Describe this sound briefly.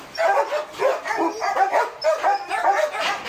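Kennelled dogs barking and yelping, a rapid, unbroken run of overlapping barks.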